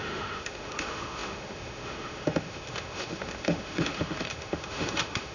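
Sparrows short hook pick scraping and tapping the pin stack of a brass padlock held under tension: a dozen or so small, scattered clicks as individual pins are probed. A bag rustles faintly near the lock.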